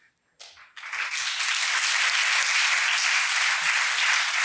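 Audience applauding in an auditorium after a talk, starting about a second in and holding steady.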